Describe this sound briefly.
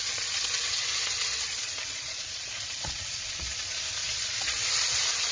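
A few faint clicks.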